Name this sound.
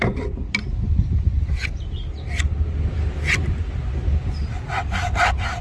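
hand saw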